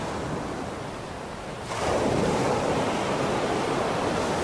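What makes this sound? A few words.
ocean waves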